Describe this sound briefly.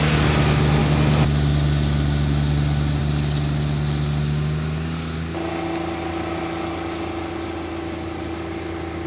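John Deere 1025R compact tractor's three-cylinder diesel running steadily as it tows a lawn sweeper across grass.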